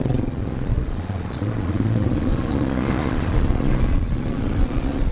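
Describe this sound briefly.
Storm wind buffeting the microphone.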